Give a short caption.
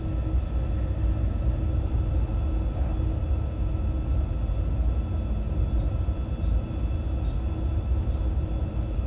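Cab noise of a Bombardier TRAXX E186 electric locomotive running at high speed: a loud, steady rumble with a few faint, steady whining tones above it.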